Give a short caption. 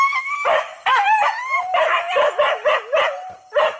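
Pack of hunting dogs barking and yelping in excited bursts while searching for wild boar.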